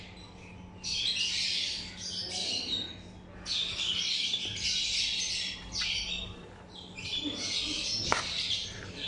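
Lovebirds chattering in high-pitched bursts of one to two seconds, four times, with short gaps between. A single sharp tap comes near the end.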